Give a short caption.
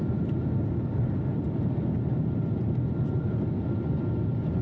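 Boeing airliner's jet engines at take-off thrust, heard inside the cabin beside the wing: a loud, steady rumble with a thin steady whine above it, through the take-off roll to lift-off.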